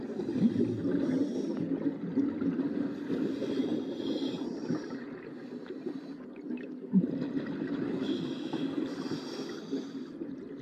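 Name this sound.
scuba bubbles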